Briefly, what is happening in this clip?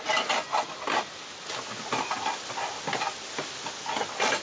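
Rustling fabric and gear being stuffed into a backpack, with scattered clicks and light knocks.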